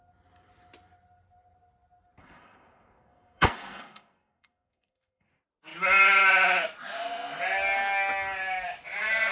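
A Ruger LCP II .22 LR pistol fires a single shot about three and a half seconds in. About two seconds later comes a loud, wavering, pitched call in three long parts, each about a second and a half.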